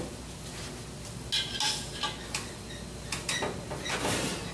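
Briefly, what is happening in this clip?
Stainless steel pump parts and tools clinking and tapping together in scattered sharp clicks as the housing tubes and fittings of a pump motor are handled and fitted.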